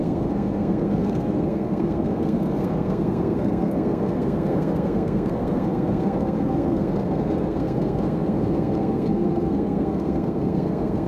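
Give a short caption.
Steady cabin noise of a Boeing 737-500 in flight, heard inside the cabin by a window over the wing: the constant drone of its CFM56-3 turbofan engines mixed with the rush of air along the fuselage.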